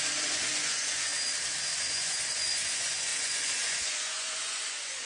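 Handheld angle grinder with an abrasive cut-off disc cutting through a thin steel square tube, a loud, even, hissing grind. Near the end the cut is through and the grinder is let go: its whine falls in pitch as the disc spins down.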